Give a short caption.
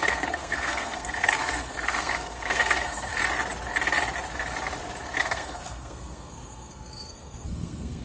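Bicycle being ridden.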